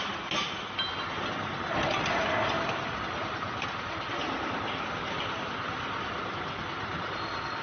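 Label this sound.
hammer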